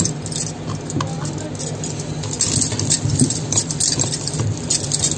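Scattered light taps, clicks and small jingles of a wooden rolling pin being worked over soft dough on a ridged wooden board, over a steady low hum.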